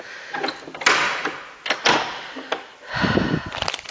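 Wooden door with an iron ring handle being worked: two sharp clacks about a second apart, each echoing, then a low bump near the end.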